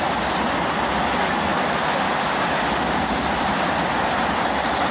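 Steady rush of the flooded Cher river's fast brown water, with a few faint high chirps over it.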